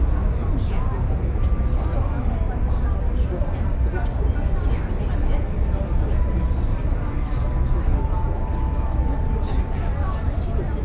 In the square outside the Taipei 101, Traffic Sound, Tourists
Binaural recordings
Zoom H4n+ Soundman OKM II